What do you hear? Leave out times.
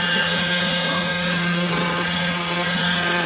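CNC oscillating knife cutting machine running while it cuts and creases corrugated cardboard: a steady electric hum with a high hiss, and short higher tones coming and going as the head moves.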